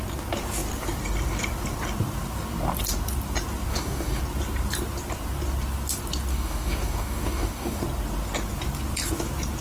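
Close-miked chewing of soft boiled pelmeni dumplings in cheese sauce, with scattered wet mouth clicks and smacks.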